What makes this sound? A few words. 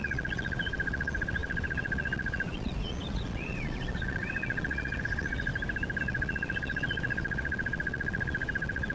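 birds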